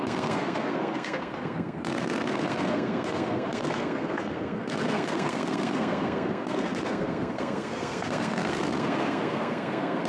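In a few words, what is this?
fireworks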